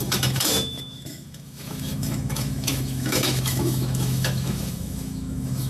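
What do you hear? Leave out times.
Sheet-metal clanks and clicks as boiler burner-compartment parts are lifted and dropped back into place.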